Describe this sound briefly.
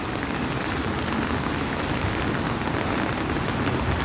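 Steady rain falling and pattering on a stone-paved street.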